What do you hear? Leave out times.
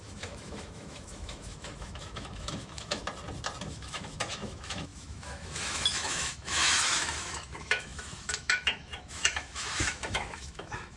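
A lift-kit front strut and coil-spring assembly being worked up into place in the suspension, metal rubbing and scraping against the mounts and arms.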